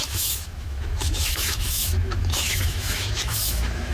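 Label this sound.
book pages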